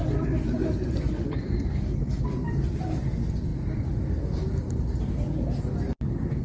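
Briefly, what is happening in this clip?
Steady low rumble of ground vehicles and machinery on an airport apron.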